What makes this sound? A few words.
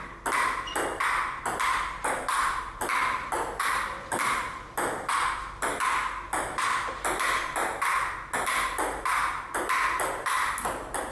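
table tennis ball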